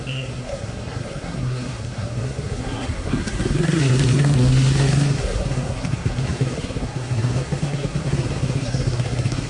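A motorcycle tricycle's engine running close by, swelling to its loudest about three and a half to four and a half seconds in as it passes, with a steady engine drone under street noise and voices.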